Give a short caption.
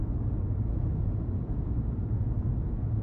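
Car driving on a highway: a steady low rumble of tyres and engine.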